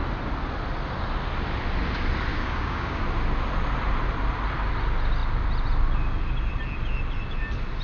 Sec., Wenxing Rd., Zhubei City - Walking on the road
Walking on the road, Traffic sound, sound of the birds
7 May 2017, 15:34